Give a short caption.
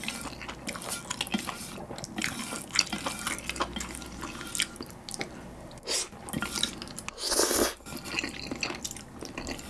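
Close-miked eating sounds of someone chewing soft stir-fried instant noodles: many wet mouth clicks and lip smacks.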